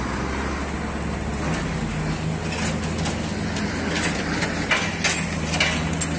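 Lorry engine running steadily with a low hum, with several sharp clanks and knocks in the second half.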